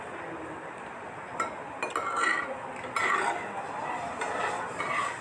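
Forks and spoons clinking and scraping against plates, starting about one and a half seconds in, over a steady background hiss.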